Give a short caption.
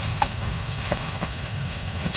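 Steady high-pitched drone of insects in a chorus.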